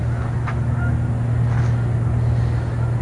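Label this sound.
motor hum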